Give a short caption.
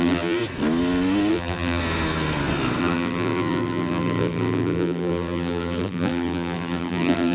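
Off-road motorcycle engine heard from on the bike, its revs rising and falling steadily with the throttle over the trail.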